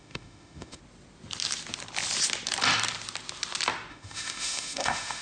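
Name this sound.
plastic bag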